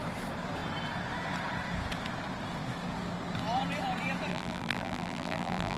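Construction-site ambience: a steady low engine hum from distant earthmoving machinery, with faint far-off voices near the middle.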